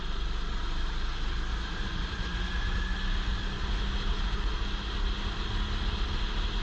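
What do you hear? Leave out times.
Go-kart engine running flat out on track, heard through a helmet-mounted camera, with heavy wind rumble on the microphone. The engine pitch shifts a little now and then as the kart speeds up and slows.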